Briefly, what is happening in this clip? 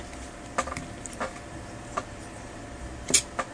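Small clicks, taps and scrapes of hand tools and parts being handled while working on a tablet during a screen replacement.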